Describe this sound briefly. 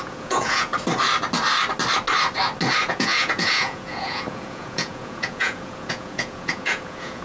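Beatboxing.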